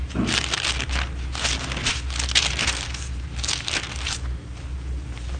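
Bible pages being leafed through: an irregular run of quick paper rustles and crinkles, several a second, as a passage is looked up.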